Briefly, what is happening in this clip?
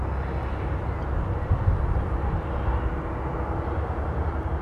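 Distant electric train running away along the line.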